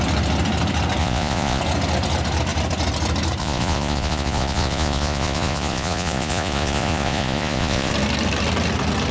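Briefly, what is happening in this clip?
Hot rods and custom cars driving slowly past one after another, their engines running at low revs.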